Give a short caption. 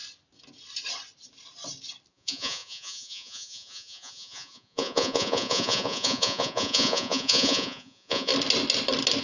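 A nylon whisk scrapes and beats a thick flour-and-oil roux against the bottom of a nonstick saucepan.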